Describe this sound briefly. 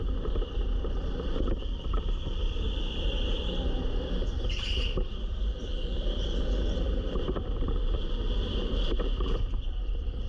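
Go-kart being driven at speed, heard from on board: a steady engine rumble.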